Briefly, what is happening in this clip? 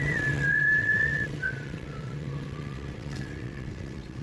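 A motor vehicle passing by.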